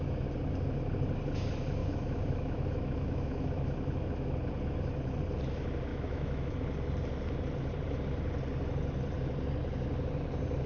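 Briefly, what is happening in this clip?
Mercedes-Benz Citaro city bus idling while stationary, its engine running steadily.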